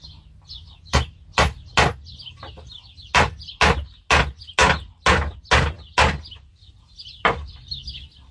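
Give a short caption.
Hammer blows on wooden boards.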